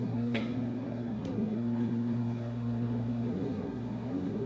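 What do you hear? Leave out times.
Steady low mechanical room hum.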